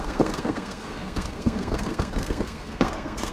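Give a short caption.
Scott Genius 950 full-suspension mountain bike ridden on a rough dirt trail: a steady rumble of tyres on dirt with frequent sharp knocks and rattles from the bike over bumps.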